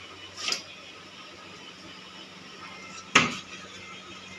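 Hinged access door in wood-look wall panelling, worked by its metal pull handle and swung open: a light knock about a second in, then one loud sharp bang about three seconds in, over a steady low hum.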